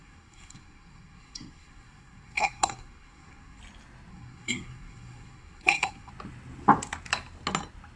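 Glass test tube clinking against a metal test-tube rack: a few sharp clinks about two and a half seconds in, then a cluster of louder clinks and knocks in the second half as the tube is handled and lifted out.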